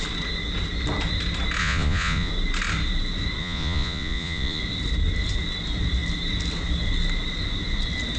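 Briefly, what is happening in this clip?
Knife cutting and scraping the charred skin off a roasted breadfruit: scattered light scrapes, cracks and crinkles of the skin and the plastic bag beneath. A steady high-pitched whine runs underneath.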